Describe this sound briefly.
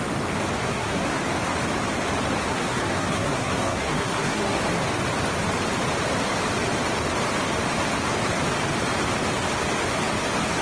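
River rapids, water rushing steadily over rock ledges.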